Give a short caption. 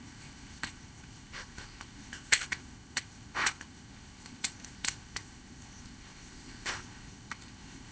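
Scattered sharp clicks and taps of hard plastic as a mesh nebulizer is put back together: the screwdriver tightening the mesh cap's small screw, and the clear medicine cup being fitted onto the nebulizer body.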